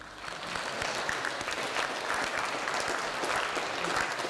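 A roomful of people applauding, the clapping starting just after the opening and building to full strength within about a second, then holding steady.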